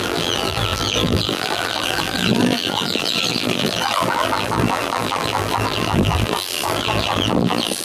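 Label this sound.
bird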